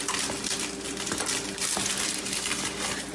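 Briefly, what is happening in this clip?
Pot of ramen noodles simmering in broth, with a steady run of small crackles and pops as a spoon stirs and breaks up the noodle blocks.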